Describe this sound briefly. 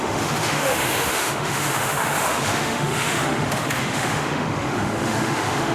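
Skis sliding and scraping on the hard snow of an indoor slope, over a steady rushing noise with a faint low hum behind it.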